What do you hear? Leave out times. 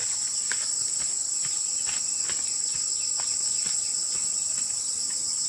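Insects droning steadily in a high, shrill chorus.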